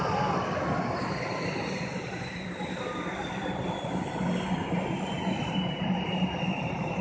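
A line of T-50B Golden Eagle jets running their turbofan engines on the ground: a loud, steady rumble under a high whine that slowly falls in pitch.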